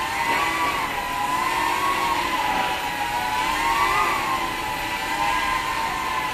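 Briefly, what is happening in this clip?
Micro quadcopter's tiny brushed coreless motors and propellers whining in flight. The pitch wavers up and down as the throttle changes.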